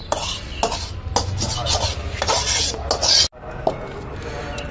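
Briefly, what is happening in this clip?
Metal utensils clinking and scraping against steel cookware in quick, irregular knocks. In the later part a metal spatula stirs and scrapes fried cabbage and carrot around a steel bowl.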